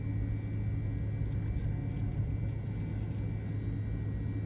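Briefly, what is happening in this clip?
Cabin noise of a McDonnell Douglas MD-88 taxiing, its Pratt & Whitney JT8D engines at idle giving a steady low hum.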